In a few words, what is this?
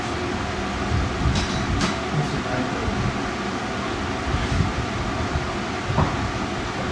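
room tone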